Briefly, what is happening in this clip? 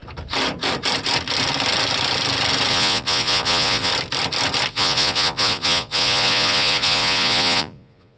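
Ryobi cordless impact driver hammering a long bolt in through a socket extension.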